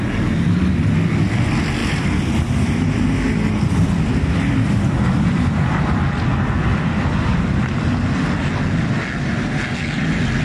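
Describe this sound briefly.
A pack of F1 stock cars' V8 racing engines running loud and continuously during a race heat, their pitch rising and falling as the cars accelerate and pass.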